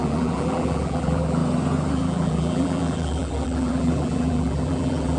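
Diesel truck engine running with a low, steady drone.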